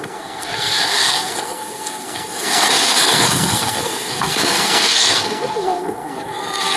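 Skis carving on packed snow, a swishing scrape with each slalom turn. It swells about every two seconds and is loudest about two and a half seconds in, as the skier passes close by.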